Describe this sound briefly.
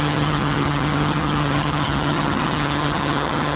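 Skipjack purse-seine fishing boat's engine running steadily with an even drone, the boat held in reverse to keep the anchor rope clear of the propeller.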